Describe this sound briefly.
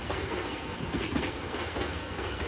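A train running on the rails: a steady low rumble with a few light clicks from the wheels.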